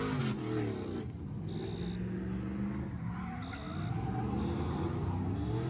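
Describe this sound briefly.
Car engines revving up and down again and again.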